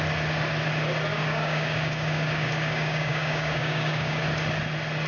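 Hydraulic fatigue-testing rig running steadily, a constant machine hum with a strong low drone and a wash of noise, as the actuator cycles load on a CFRP-repaired prestressed concrete girder. A few faint ticks sound over it.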